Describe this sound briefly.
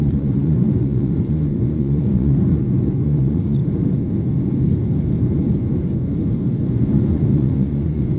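Steady low drone of a jet airliner in flight, heard inside the cabin: engine and airflow noise.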